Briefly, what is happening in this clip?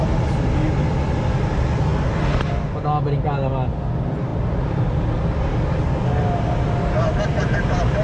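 Steady, loud rush of air in a glider cockpit in flight, heaviest in the low end.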